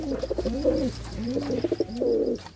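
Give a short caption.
Pigeons cooing.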